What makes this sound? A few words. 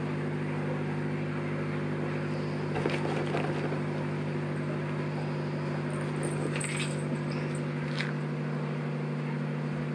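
toy bells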